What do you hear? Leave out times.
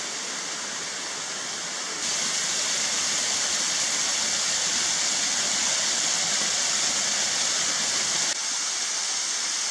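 Small waterfall cascading over rocks: a steady rush of falling water.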